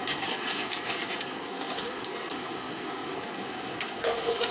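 Small plastic spray bottle of colorant being handled, giving faint clicks, then one sharp click with a short ring about four seconds in.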